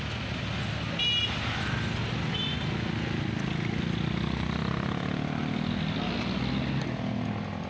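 Road traffic at the roadside: a motor vehicle engine running close by, a steady low hum that grows a little louder in the middle, with a brief high beep about a second in.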